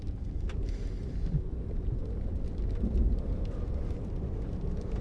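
Steady low rumble and road noise of a storm-chasing pickup truck being driven through rain, with wind and rain noise filling the cab through its blown-out rear windows and scattered light ticks.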